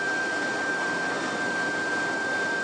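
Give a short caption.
CNC router's air-cooled spindle running with a steady high whine while the bit carves the sheet.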